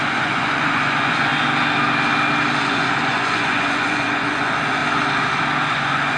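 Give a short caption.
Claas self-propelled forage harvester chopping standing maize: engine, cutterhead and blower running together as a steady rushing drone with a faint high whine.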